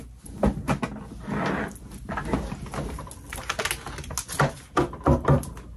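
Tarot cards being handled on a table: scattered clicks and rustles as cards are slid and gathered, then a few sharp knocks near the end as the deck is picked up and knocked against the table.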